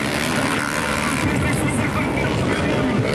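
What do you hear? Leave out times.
A pack of motocross dirt bikes racing, many engines revving up and down at once in overlapping, wavering pitches.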